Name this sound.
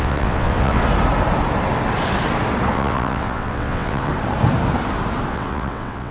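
traffic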